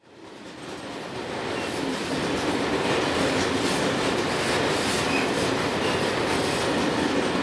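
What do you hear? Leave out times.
Freight train of loaded log wagons rolling past, a steady rumble with the wheels clicking over the rail joints.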